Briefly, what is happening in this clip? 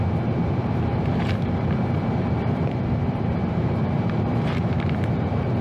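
Steady background machine noise, with a few faint clicks.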